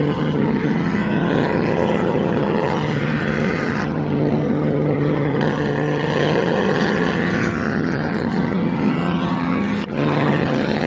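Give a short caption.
Several racing motorcycles running hard around the circuit, their engine notes overlapping. The pitch repeatedly climbs and drops as they rev, shift and brake for corners.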